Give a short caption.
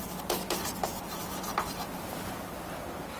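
Chalk writing on a chalkboard.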